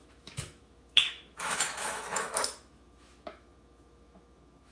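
Plastic screw cap being twisted off a bottle of olive oil: a few clicks and one sharp snap, then about a second of scratchy rustling, and a single small tap near the middle as the cap is set down on the counter. After that, only faint room noise while the oil is poured.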